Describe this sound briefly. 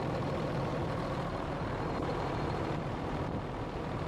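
Ford Aeromax truck's diesel engine running steadily at idle, heard up close in the engine bay beside the belt-driven accessories.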